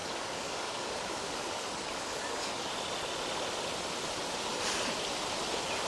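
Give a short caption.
A newborn baby's cry.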